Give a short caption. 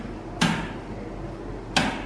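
Stand fan's wire guard clanking and clicking as it is handled and fitted together: a series of sharp metallic knocks with a brief ring.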